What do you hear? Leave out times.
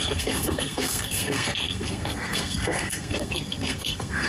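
Close-miked eating sounds of a person chewing food: an irregular, steady run of small mouth clicks, smacks and chewing noises.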